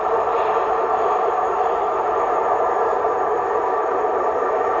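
Electric locomotive hauling passenger coaches as it approaches along the track: a steady rush of wheels on rail and running gear, with a faint whine in it.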